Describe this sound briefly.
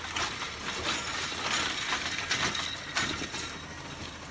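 Automated side-loader garbage truck running at the kerb while its hydraulic arm reaches out and grips a wheeled trash cart, with repeated clanks and knocks.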